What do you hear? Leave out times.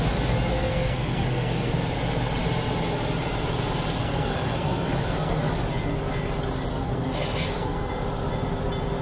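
Steady low rumble of diesel engines from a switcher locomotive and a semi truck pulling up at a road crossing.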